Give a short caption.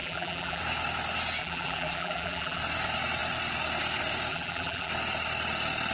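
Light truck's engine running steadily.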